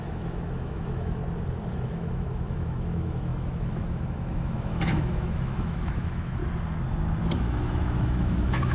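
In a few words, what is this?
car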